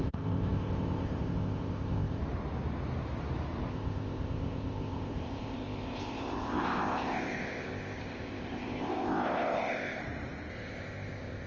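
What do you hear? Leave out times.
Road traffic: vehicles passing one after another.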